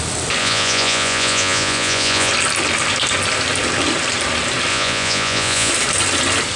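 Batter-coated paneer pieces deep-frying in hot oil in a steel kadai: a faint, steady sizzle with fine crackles. It grows louder about half a second in and drops back abruptly about a second before the end.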